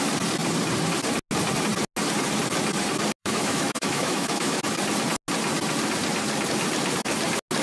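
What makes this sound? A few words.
brush machine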